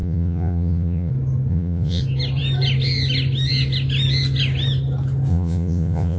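Several birds calling together in a quick chattering burst of high chirps, starting about two seconds in and lasting about three seconds, over a steady low hum.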